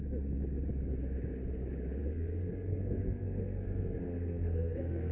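Car engine and road noise while driving: a steady low drone that steps up slightly in pitch a little over one and a half seconds in.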